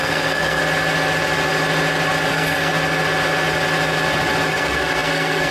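Manual milling machine running steadily, a 12 mm ball-nose end mill cutting a 2 mm-deep slot into a motorcycle brake disc; an even hum with several steady tones.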